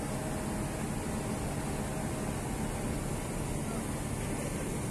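Steady low rumble of a car ferry's engines on its open deck, mixed with wind and water noise.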